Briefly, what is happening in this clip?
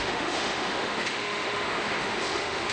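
DAIDO plate rolling machine running under load as it bends a thick steel plate: a steady mechanical drone with a constant whine and scattered light ticks.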